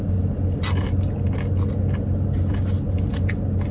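Close-mouthed chewing of soft-serve ice cream with crunchy praline toasted almonds: irregular small crunches over a steady low hum inside the car.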